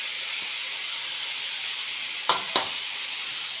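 Amaranth greens and grated coconut sizzling steadily in a frying pan, with two sharp clicks close together about two and a half seconds in.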